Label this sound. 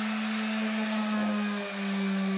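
power drill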